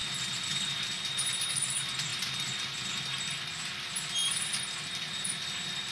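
Model train running on the layout: a steady low rumble with a few brief, faint high squeals.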